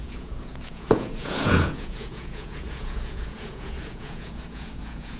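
A handheld whiteboard eraser rubbing back and forth across a whiteboard in many quick strokes, with a tap about half a second in.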